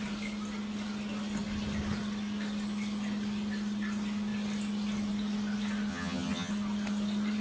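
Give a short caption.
A steady low hum, constant in pitch, over an even hiss, with faint scattered small scratchy sounds.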